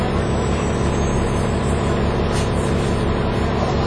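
Diesel engine of a Dennis Trident 2 double-decker bus running steadily, heard from inside the passenger saloon along with a low, even hum and road noise.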